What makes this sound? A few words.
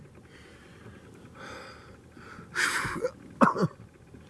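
human cough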